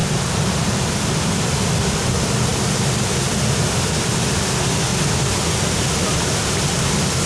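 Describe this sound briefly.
Steady wind noise on the microphone.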